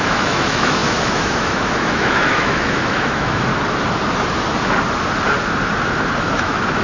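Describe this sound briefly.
Ship in a storm at sea: a steady, loud rush of wind and heavy waves.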